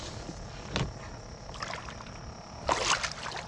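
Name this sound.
gear handling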